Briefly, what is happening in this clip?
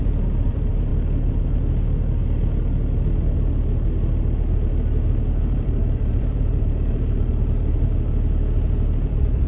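Steady low rumble of city street traffic, with vehicle engines idling and running.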